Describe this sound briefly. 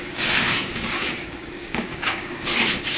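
Hands kneading soft yeast dough.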